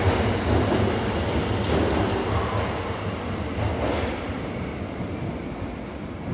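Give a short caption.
Osaka Metro 23 series subway train departing.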